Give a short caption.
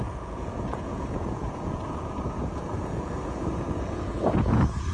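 Wind rushing over the microphone on a moving Suzuki scooter, with the scooter's running noise beneath.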